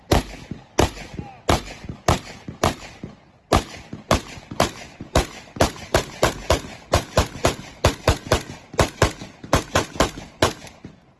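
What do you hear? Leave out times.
Rapid single shots from an AR-style rifle, about thirty in all.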